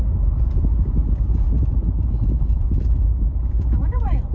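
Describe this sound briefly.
Car cabin noise while driving at low speed on a paved street: a steady low rumble of engine and tyres heard from inside the vehicle.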